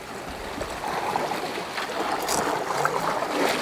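Sea swell washing and sloshing over jagged volcanic rocks, a steady rush of surf that grows louder about a second in.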